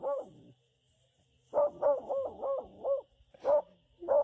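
Young hound puppy barking, each bark rising and falling in pitch: a pair at the start, a quick run of about five about two seconds in, then two single barks near the end.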